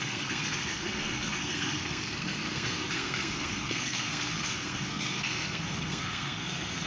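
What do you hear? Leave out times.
Runaway goods-train wagons rolling along the track with no locomotive attached: a steady, loud noise of steel wheels running on rails.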